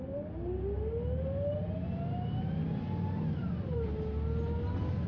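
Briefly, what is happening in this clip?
Volvo B7RLE bus's 7-litre six-cylinder diesel and driveline whine heard from on board as it accelerates.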